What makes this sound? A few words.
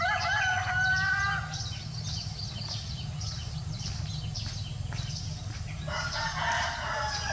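rooster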